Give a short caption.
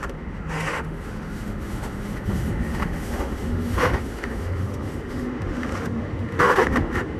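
A spatula scraping and smearing thick filler paste across a rough fibreglass-and-resin surface in irregular strokes.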